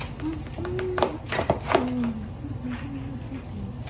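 A spatula stirring and scraping wet snow in a plastic mixing bowl, with several sharp knocks against the bowl about a second in.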